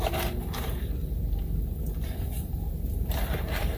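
Steady low hum inside a car cabin, with a few faint scrapes and clicks as a plastic straw is worked up and down through the domed lid of an iced latte cup.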